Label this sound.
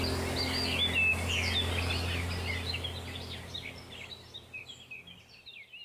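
birdsong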